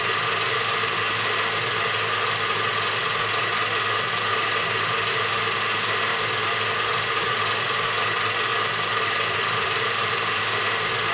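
A loud, perfectly steady mechanical whirring hum that does not change.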